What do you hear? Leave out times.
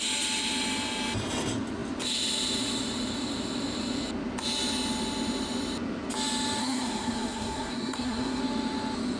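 DC TIG welding arc on a steel exhaust header, hissing in several stretches broken by short gaps as the joint is tacked, over a steady hum underneath.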